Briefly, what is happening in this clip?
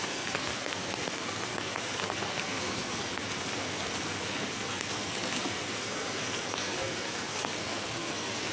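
Steady rain falling on wet ground and a muddy puddle: an even hiss with many heavier drops ticking at irregular intervals.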